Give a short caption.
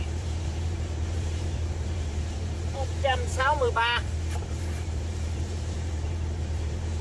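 A steady low motor drone, unchanging in pitch.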